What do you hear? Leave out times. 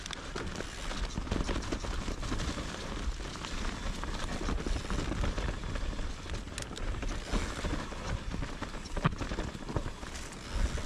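Nukeproof Mega mountain bike riding fast down a forest trail: tyres crackling over dry leaves, dirt and small stones, with constant rattles and knocks from the bike. Wind buffets the action camera's microphone throughout.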